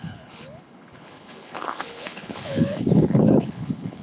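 A toddler's high, wavering voice babbling and whining, with a louder burst of sound near the end.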